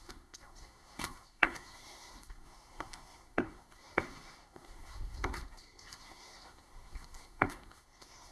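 Wooden pestle working a thick potato, salt cod and garlic paste in a stone mortar: irregular knocks of wood against stone, roughly one every half second to second, with quieter stirring between as olive oil is worked into the mash.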